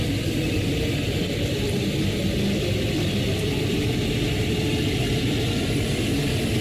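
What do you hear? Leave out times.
A loud, continuous droning rumble with wavering low tones running through it, of a kind reported as an unexplained 'strange sound' heard over a city.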